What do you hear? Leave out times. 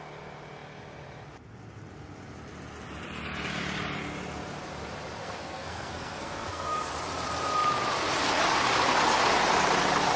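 Motorcycle engine running steadily and slowly fading as the bike rides away.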